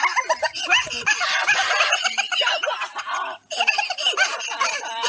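Several people laughing, overlapping peals in quick succession, cutting off briefly about two-thirds of the way through before going on.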